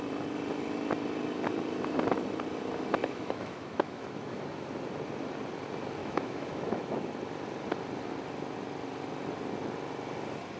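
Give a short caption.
Motorbike engine and wind noise heard from the bike while riding.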